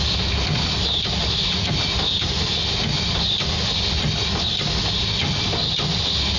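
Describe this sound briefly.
Passenger train running along the line, heard from inside the coach: a steady low rumble with a higher hiss over it.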